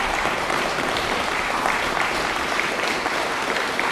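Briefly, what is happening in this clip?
The last chord of a string quartet dies away in the hall's reverberation.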